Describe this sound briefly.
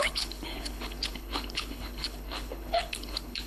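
Close-miked eating of stir-fried wide noodles.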